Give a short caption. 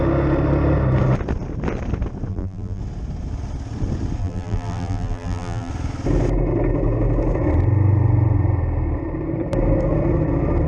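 Kawasaki KLR 650 single-cylinder four-stroke engine running on a dirt trail, heard from an onboard camera. It switches abruptly several times between strong, louder stretches of pulling and quieter, rougher stretches.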